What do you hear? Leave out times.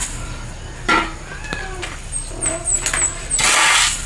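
Dry corn kernels scraped and rattled across a concrete floor with a long-handled tool, in a few uneven strokes.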